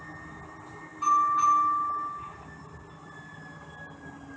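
Inside a Siemens S200 LRV4 light-rail car: steady running noise, and about a second in a sudden loud, high ringing tone that starts with two sharp strikes in quick succession and fades away over about a second.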